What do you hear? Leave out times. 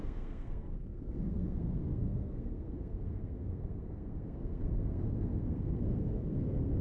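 Wind buffeting the camera microphone of a tandem paraglider in flight.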